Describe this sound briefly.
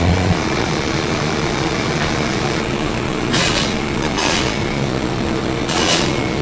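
Steady machine hum in a bakery workroom.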